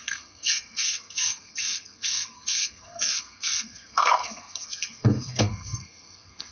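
Aerosol spray-paint can rattling briefly as it is shaken, then about nine short, evenly spaced hisses as paint is sprayed in quick puffs. Two sharp knocks follow about four and a half and five and a half seconds in.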